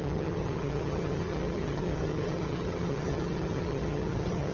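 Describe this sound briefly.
Sherp amphibious ATV's diesel engine running under load, heard from inside the cab.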